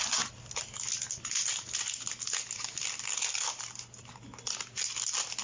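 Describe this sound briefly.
Foil booster-pack wrappers crinkling and trading cards rustling as they are handled, in irregular bursts of crisp crackle with quieter gaps.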